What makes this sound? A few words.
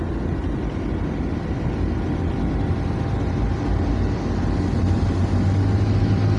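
car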